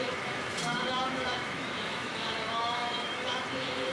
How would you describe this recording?
"Le Carrousel in Bryant Park, specially created to complement the park's French classical style, is an homage to both European and American carousel traditions."